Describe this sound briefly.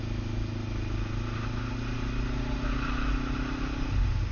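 Motorcycle engine running at low road speed, heard from the rider's seat.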